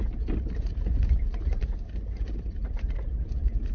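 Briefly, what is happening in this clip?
Vehicle driving along an unpaved gravel mountain road: a steady low rumble of engine and tyres, with scattered faint clicks.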